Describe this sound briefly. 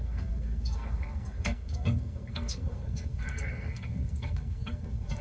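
Wood fire crackling in a clay cooking stove: a steady scatter of small, irregular clicks and pops over a low rumble.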